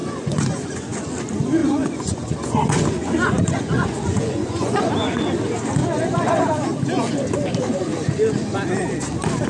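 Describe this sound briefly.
Volleyball rally on a dirt court over steady crowd chatter, with a few sharp slaps of the ball being struck.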